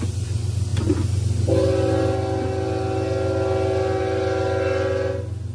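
A horn sounds one loud, sustained chord of several tones for about four seconds, starting about one and a half seconds in and cutting off abruptly, over a steady low hum.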